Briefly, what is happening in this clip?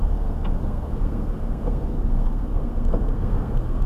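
Four-wheel drive on a dirt track heard from inside the cabin: a steady low engine and tyre rumble, with faint ticks and rattles now and then.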